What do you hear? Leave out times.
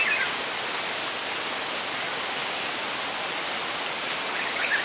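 Outdoor ambience: a steady high-pitched hum throughout.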